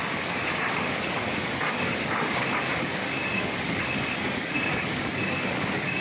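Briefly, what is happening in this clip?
Steady, loud rushing noise of a fast, muddy river with a working tracked excavator's engine, and a faint beeping alarm that comes and goes as the excavator travels.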